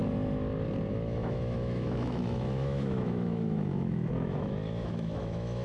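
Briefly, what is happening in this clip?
Motorcycle engines accelerating and shifting, their pitch climbing and dropping again and again, with two engine notes crossing each other at times.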